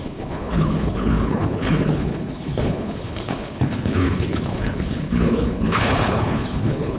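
Horse cantering on sand, its hooves giving irregular dull thuds, with a short loud hissing burst about five and a half seconds in.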